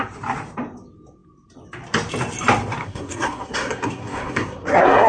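Sheep moving about in a metal-barred pen with a wooden slatted floor: scattered knocks and rattles of hooves and bars, busier from about halfway through, and one loud sheep bleat about four and a half seconds in.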